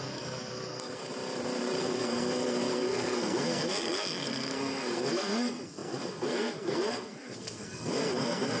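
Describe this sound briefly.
Two-stroke 850cc stand-up jet ski engine running hard under way. Its pitch rises and falls repeatedly with the throttle, and it briefly backs off a few times.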